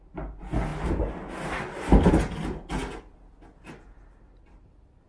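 Kittens scratching and scrabbling at a box: a rough, rasping rustle lasting about three seconds, followed by two short knocks.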